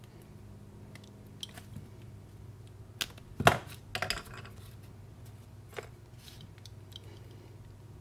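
Light clicks and taps of hands handling thin wires and small solder-seal connectors on a rubber mat, with the sharpest tap about three and a half seconds in and a few quicker ticks just after.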